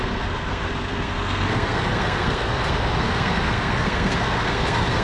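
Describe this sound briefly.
Peterbilt semi truck's diesel engine running, in several cut-together clips of idling and driving.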